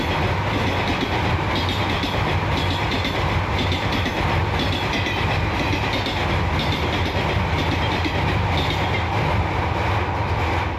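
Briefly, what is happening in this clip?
Passenger train crossing a steel truss railway bridge: a heavy rumble with rhythmic wheel clatter over the rail joints.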